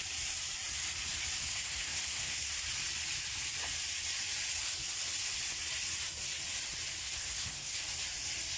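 Chopped tomatoes sizzling in a hot frying pan with onions and peppers fried in butter, over an open wood fire: a steady frying hiss that swells as the tomatoes go in, with a few faint crackles.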